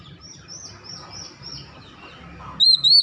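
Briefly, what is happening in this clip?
Oriental magpie-robin (kacer) singing.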